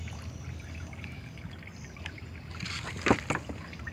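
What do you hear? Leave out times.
River water trickling and lapping around a wooden canoe as it is paddled, over a steady low hum.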